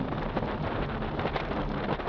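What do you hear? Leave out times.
Toyota 4Runner under way with a Flowmaster Super 40 exhaust, heard from inside the cabin.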